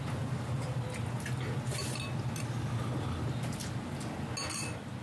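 Spoon and fork clinking against ceramic plates and glass bowls during a meal: a few scattered sharp clinks, the loudest pair near the end.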